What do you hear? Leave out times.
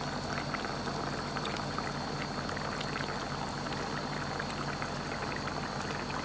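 Chicken curry simmering in a pot on the stove, with a steady crackle of small bubbles popping at the surface.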